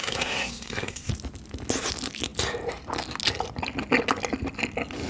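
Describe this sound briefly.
Close-miked eating of spicy red-sauced fried chicken: repeated crunchy bites and chewing, with crackling clicks.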